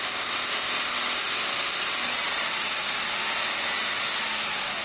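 2010 Audi Q5 running on a lift for a drivetrain test, its engine and drivetrain turning the raised wheels with a steady mechanical noise.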